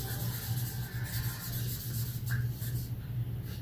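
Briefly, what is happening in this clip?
A steady low hum with a few faint scratching and clicking noises.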